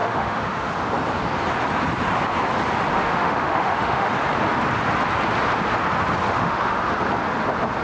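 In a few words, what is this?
train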